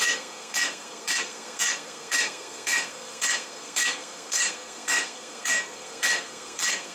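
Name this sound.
hammer on anvil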